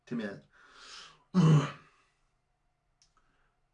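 A man laughing briefly, then a long breathy exhale, then one loud, short throaty burst about one and a half seconds in.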